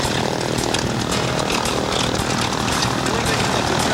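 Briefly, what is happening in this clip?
B-25 Mitchell bomber's twin radial engines running steadily as it taxis past.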